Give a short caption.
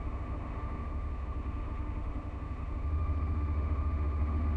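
Honda NC750X motorcycle's parallel-twin engine running steadily while riding at low speed.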